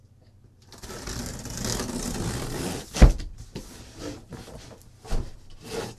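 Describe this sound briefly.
A large cardboard case being shifted and turned over on a table.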